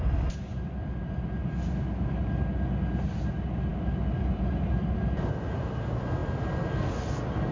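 Freight locomotives led by a Norfolk Southern EMD SD60E rolling slowly past close by: a steady low diesel engine drone with steel wheels on rail and a faint steady whine. A few brief high hissing bursts come through along the way.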